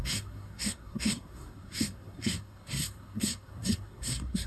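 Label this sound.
marker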